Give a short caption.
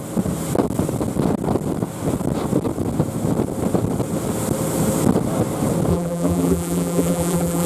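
Twin 200 hp Suzuki outboard engines of a rigid-inflatable tour boat running steadily under way, mixed with wind buffeting the microphone and water rushing past the hull.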